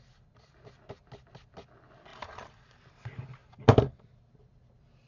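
Paper and a clear acrylic T-square ruler being handled on a cutting mat: small taps and a short rustling scrape, then a sharp knock about four seconds in as the ruler is moved.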